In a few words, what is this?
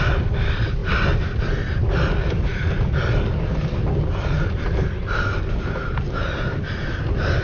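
breathing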